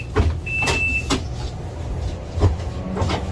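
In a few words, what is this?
refrigerator alarm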